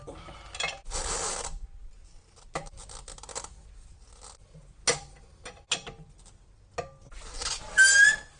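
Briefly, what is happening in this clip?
Hand tools and metal parts clinking and scraping at a Ford Model A's front wheel hub as the wheel is taken off.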